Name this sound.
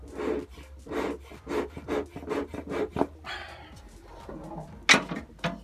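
smoker lid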